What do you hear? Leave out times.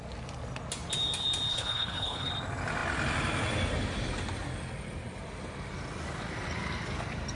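An engine running steadily with a low rumble.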